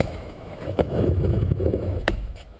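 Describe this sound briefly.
Skateboard wheels rolling on a concrete mini-ramp, a rumble that swells and fades as the skater rides back and forth, with sharp knocks now and then.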